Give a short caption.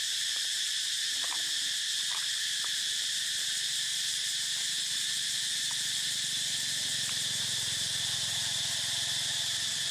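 Steady, high-pitched insect chorus shrilling without a break.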